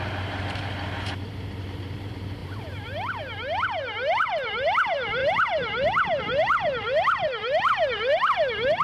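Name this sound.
siren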